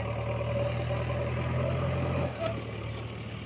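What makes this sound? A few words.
diesel engine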